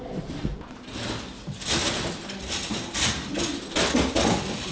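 Irregular knocks and clatters of a walking frame being set down on the floor as someone shuffles in with it, roughly one or two a second.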